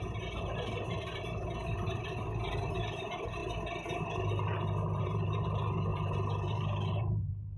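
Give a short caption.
Recovery truck's engine running steadily under load, driving the crane winch that hauls a crashed truck up the slope on cables.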